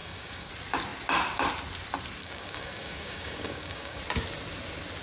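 Prawn omelettes sizzling steadily in hot oil in a nonstick pan, with a few sharp taps of a steel spoon against the pan at about half a second in and once more later.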